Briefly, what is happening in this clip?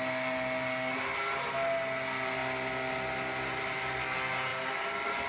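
CNC flatbed cutter running as its knife head cuts a cork gasket sheet: a steady machine hum and hiss.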